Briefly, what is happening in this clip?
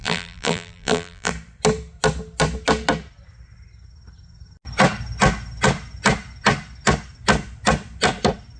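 Hammer driving nails into wood.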